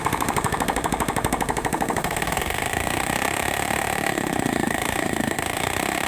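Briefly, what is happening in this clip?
Honda C-series single-cylinder four-stroke motorcycle engine firing up and running steadily, with rapid, even beats. It is run with the valve adjustment cap open to check that oil now sprays up to the cylinder head after a blocked oil passage.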